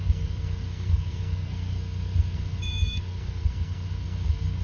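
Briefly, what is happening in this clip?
Power Probe circuit tester beeping against the steady low rumble of an idling car engine.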